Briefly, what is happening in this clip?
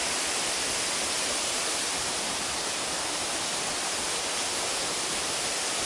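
Steady, even hiss with no tone or rhythm.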